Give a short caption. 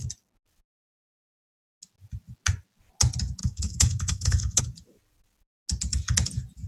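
Typing on a computer keyboard: quick runs of keystrokes, fairly faint.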